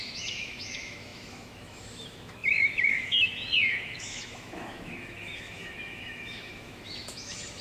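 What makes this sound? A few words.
bird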